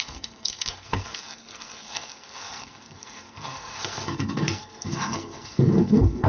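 Clear plastic bag crinkling and rustling as a speaker woofer is unwrapped by hand, with scattered clicks and a few dull knocks of the speaker being handled near the end.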